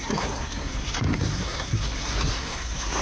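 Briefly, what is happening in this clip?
Water sloshing and water-hyacinth plants rustling as a person wades through a weed-choked pond.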